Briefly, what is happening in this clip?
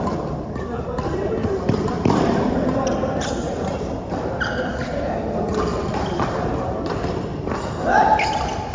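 Badminton rally: sharp racket hits on a shuttlecock at irregular intervals.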